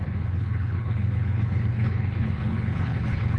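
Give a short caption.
Norfolk Southern diesel freight locomotive approaching, its engine drone growing steadily louder as it nears.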